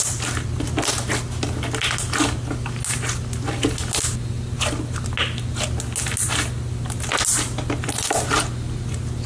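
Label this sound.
slime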